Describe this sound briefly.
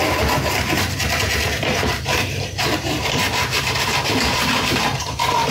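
Toothbrush bristles scrubbing a circuit board with thinner in rapid, even back-and-forth strokes, cleaning corrosion and grime off the board.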